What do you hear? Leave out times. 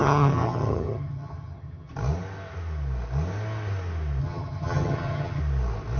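Honda City Hatchback with a Max Racing aftermarket exhaust and intake, revved while standing still: a steady idle.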